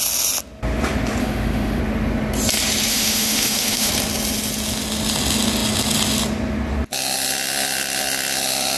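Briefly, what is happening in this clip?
MIG (wire-feed) welding on a steel hollow bar, the arc running in several long runs that stop and restart a few times.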